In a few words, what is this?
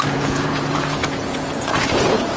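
motor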